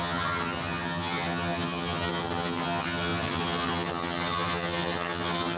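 Street ambience: a steady hum of traffic with indistinct voices of passers-by.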